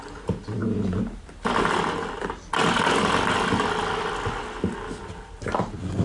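A puppy growling in several rough bouts, the longest and loudest about two seconds in, as it plays at pouncing on a small object.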